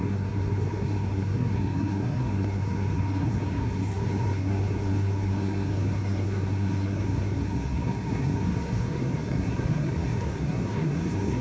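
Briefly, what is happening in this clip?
Cabin noise inside an ATR 72 turboprop airliner on its landing approach: the steady drone of its twin Pratt & Whitney PW127 engines and six-blade propellers.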